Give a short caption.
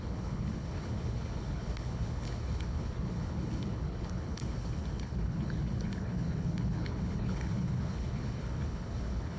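A few small, sharp clicks of flush cutters nipping at the metal cap and plastic separator on the top of a cut-open 18650 lithium-ion cell, three of them spread out, the last the loudest, over a low steady background rumble.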